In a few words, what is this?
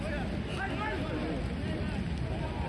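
players shouting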